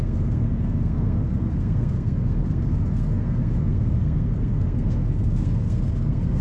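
Steady cabin noise of an Airbus A350-900 climbing after take-off: a low, even rumble from its Rolls-Royce Trent XWB engines and the airflow over the fuselage, heard inside the cabin, with a faint steady hum underneath.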